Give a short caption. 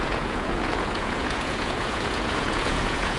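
Steady rain falling on a city street.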